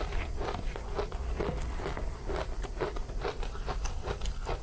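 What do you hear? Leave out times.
Close-miked crunching of powdery matcha-dusted ice being bitten and chewed.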